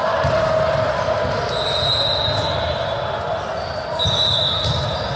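Volleyball rally on an indoor court: a few sharp ball hits, and athletic shoes squeaking briefly on the court floor about two and four seconds in, over a steady hum.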